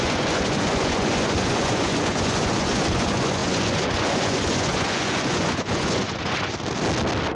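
Loud, steady wind buffeting the microphone as it moves at road speed, a dense rumbling rush with a couple of brief dips near the end.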